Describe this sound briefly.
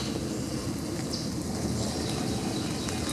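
Small songbirds calling in the trees, short high chirps coming in quick runs of three or four several times, over a steady outdoor hiss.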